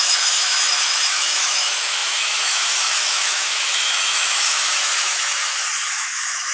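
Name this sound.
welder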